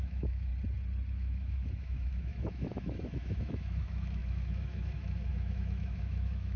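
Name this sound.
car engine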